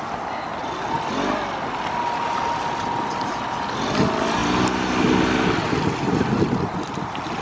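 Wind buffeting the microphone over steady water noise around a small aluminum boat on choppy river water.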